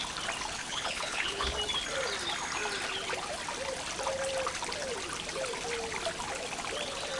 Soundscapes > Nature
Woodlands Europe Spring Small Stream
A subtle and calm recording of a woodland stream in Europe featuring birdsong and trees blowing in the wind.